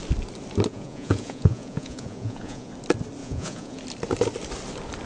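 Honeybees buzzing faintly, with scattered knocks and rustles of handling among dry leaf litter, which are the loudest sounds.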